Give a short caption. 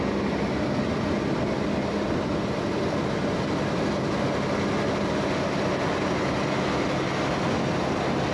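A river boat's engine running steadily under a rushing noise of water and wind.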